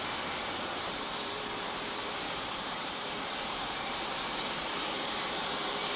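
Boeing 737 jet engines at takeoff power during the takeoff roll: a steady rush of engine noise with a faint held tone, growing slightly louder near the end.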